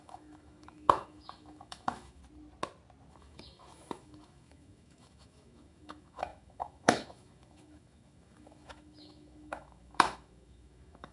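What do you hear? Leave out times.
Scattered sharp clicks and taps from a hard glasses case being handled in the hands.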